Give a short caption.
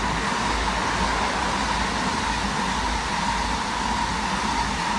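Electric multiple-unit passenger train passing through a station at speed.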